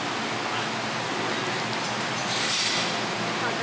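Steady gym room hiss with faint background voices, and one short breathy hiss about three-quarters of the way through.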